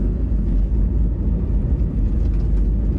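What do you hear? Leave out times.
Steady low rumble of a car driving, its engine and tyres heard from inside the cabin.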